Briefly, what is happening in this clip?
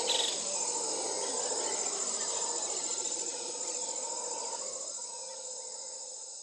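Wind rushing over the microphone, growing louder and deeper for a stretch.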